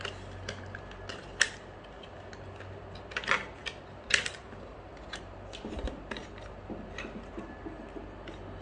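Sharp plastic clicks and small knocks from the plastic housing and parts of a BV20 note acceptor being taken apart by hand, scattered and irregular, the loudest about one and a half, three and a half and four and a half seconds in.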